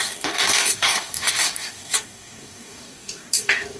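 Small makeup items clicking and rustling against each other as they are pushed into a zippered cosmetic pouch: a flurry of light clicks over the first two seconds, then a few scattered ones.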